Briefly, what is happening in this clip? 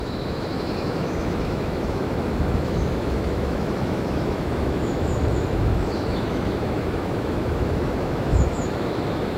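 Woodland birdsong: several small songbirds chirping and trilling at intervals over a faint steady background hiss.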